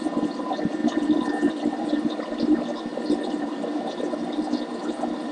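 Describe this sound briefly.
Thermomix TM6 running at speed 5, its blades churning thick cheesecake batter in the closed bowl: a steady whirring churn with a faint motor whine.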